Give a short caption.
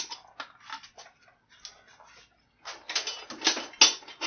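Motorcycle tire beads popping onto an alloy rim under about 40 psi of air: several loud, sharp cracks.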